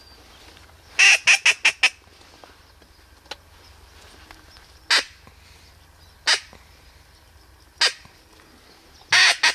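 Mallard-style duck quacking: a run of five or six loud quacks, each fainter than the last, then three single quacks spaced a second or so apart, then another falling run of five or six quacks near the end.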